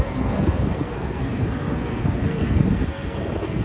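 City street noise: a steady traffic rumble mixed with wind buffeting the microphone, with no distinct events standing out.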